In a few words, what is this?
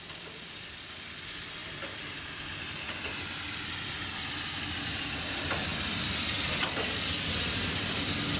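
steam locomotive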